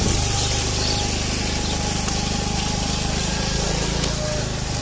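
Motor scooter engine running steadily while riding, with road and wind noise and a faint steady high whine.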